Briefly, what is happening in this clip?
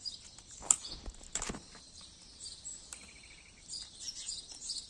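Birds chirping and calling in quick, repeated short notes over quiet outdoor ambience.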